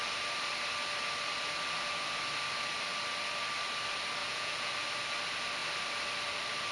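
Steady, even hiss of a powered-up computer test bench, with a faint constant high-pitched whine and no beeps or changes.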